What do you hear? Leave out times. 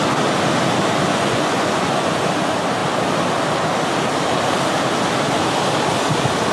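Steady rushing noise from Mount Etna's erupting summit crater as it throws up lava fountains, mixed with wind on the microphone.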